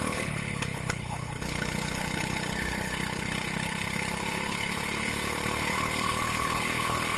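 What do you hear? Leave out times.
Go-kart engine running hard on the track, its pitch climbing as it pulls and dipping briefly when the throttle comes off for corners.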